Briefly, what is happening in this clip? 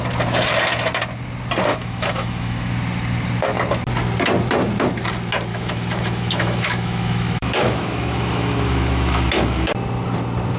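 Irregular metal clanks, knocks and scrapes as a fire-rusted steel car door is wrenched and pried off a burnt-out car body shell.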